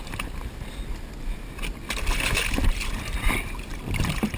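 Water splashing and lapping at a boat's side as a gloved hand reaches in to grab a jug-line float, with a few sharp knocks, the loudest about three seconds in.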